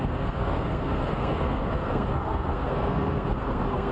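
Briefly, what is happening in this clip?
Rushing wind on the camera of a Multiplex EasyStar RC foam plane in flight, with the hum of its electric pusher motor and propeller underneath, fading in and out with the throttle.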